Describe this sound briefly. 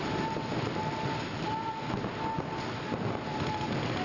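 Many paintball markers firing rapidly at once, their shots overlapping into a dense, steady crackle.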